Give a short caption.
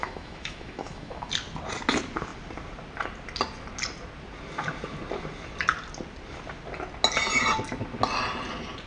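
Close-up chewing and mouth sounds of a man eating a creamy dish of penne with béchamel and peas, as scattered soft wet clicks. A few louder, longer mouth noises come through.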